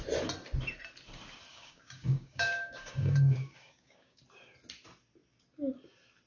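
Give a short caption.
Metal spoon and fork clinking and scraping on a ceramic plate of stir-fried noodles while eating, in many short, irregular clicks.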